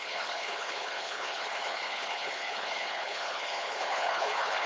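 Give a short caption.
Handheld hair dryer running steadily, drying a damp raccoon tail: a constant rush of air with a faint steady whine.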